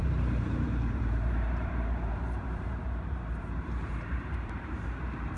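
Car running, heard from inside the cabin: a steady low rumble with a hiss of noise over it, a little louder at the start and easing slightly.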